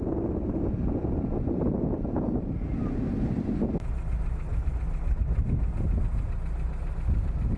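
Engines of off-road vehicles idling, with wind rumbling on the microphone; the rumble eases about three and a half seconds in.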